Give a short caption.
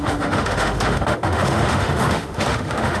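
A JCB backhoe loader's diesel engine working under load while its bucket scrapes and breaks into a rock face, with loose rocks clattering and knocking as they fall. Irregular knocks and scrapes come over the steady engine, several of them louder than the rest.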